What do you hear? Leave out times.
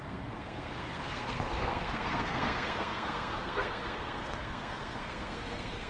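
Street traffic on rain-wet pavement.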